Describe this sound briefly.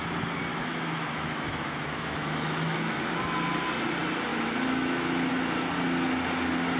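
Class 150 Sprinter diesel multiple unit arriving at a platform, its wheels running on the rails with a brief high squeal as it comes to a halt.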